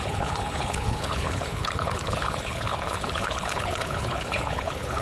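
Vegetable soup being ladled from an aluminium pot and poured into a bowl: liquid pouring and splashing, with light clinks of the metal ladle.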